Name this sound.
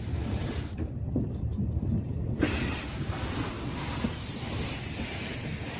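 steam locomotive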